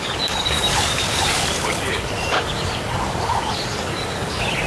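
Outdoor ambience with birds chirping over a steady background hiss. There are two sharp clicks about half a second in and another about two and a half seconds in.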